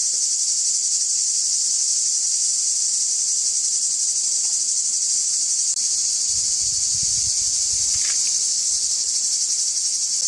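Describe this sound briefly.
Loud, steady chorus of insects, a continuous high-pitched chirring that never breaks, with a few faint knocks underneath.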